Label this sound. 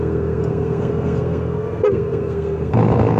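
motorcycle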